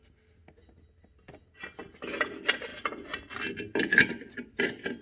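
Metal engine-mount heat shield clinking and rattling as it is worked into place over the engine mount: a run of small metallic knocks and scrapes starting about one and a half seconds in.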